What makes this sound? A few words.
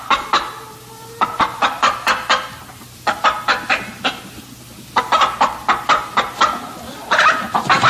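chicken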